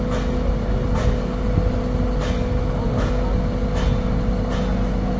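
The concrete pump truck's diesel engine runs steadily, driving the boom hydraulics as the boom unfolds, with a steady hum. A short hiss repeats roughly once a second.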